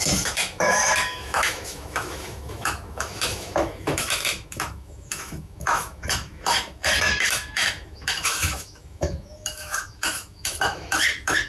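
Metal utensils and a knife tapping, clinking and scraping against a stainless steel mixing bowl, in scattered light taps. A brief metallic ring comes about half a second in.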